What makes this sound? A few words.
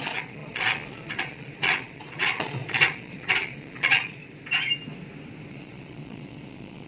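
metal knocking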